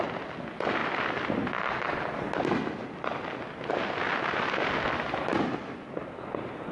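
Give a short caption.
Firecrackers and fireworks going off all around in dozens of sharp bangs and pops at irregular intervals, over a steady crackle of smaller firecrackers.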